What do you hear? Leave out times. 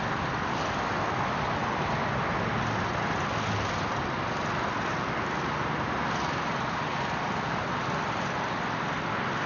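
Jet engine noise of a Boeing 787-9 climbing away after takeoff.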